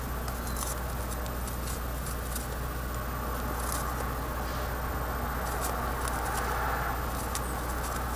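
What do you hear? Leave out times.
Young house finches shuffling in a wooden nest box: scattered light scratches and ticks of their feet on the box floor, over a steady low hum.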